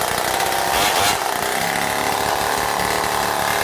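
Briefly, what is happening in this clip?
Small two-stroke pit-bike engine running with no muffler, loud, with a few quick throttle blips that raise the revs.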